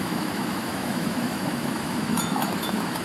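SnowPeak LiteMax canister stove burning at full flame with a steady, noisy rush under a titanium pot of water coming to the boil. Near the end come a few light metallic clinks as the titanium lid is set on the pot.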